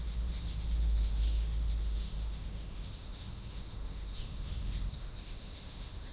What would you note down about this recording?
in the park, Traffic sound, A variety of birds call, The snooker sound came from the room